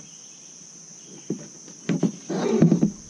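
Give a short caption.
Steady high-pitched drone of insects.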